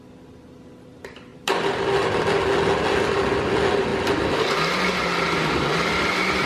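Countertop blender switched on about two seconds in and running steadily, grinding whole roasted tomatillos, chiles and garlic in liquid into a salsa verde; its pitch climbs a little in the second half.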